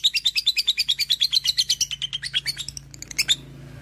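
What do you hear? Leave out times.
Lovebird giving long, rapid chattering trills (ngekek).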